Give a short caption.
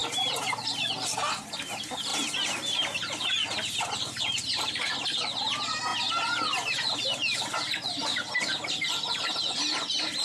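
A flock of native chickens clucking continuously as they feed, with a dense stream of short, high-pitched calls throughout.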